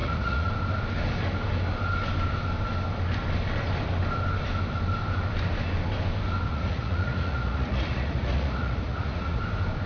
Jiaxing Park, Da’an Dist., Taipei City - Sound of the construction site
Sound from construction site, Traffic Sound, in the park
Taipei City, Taiwan, 30 July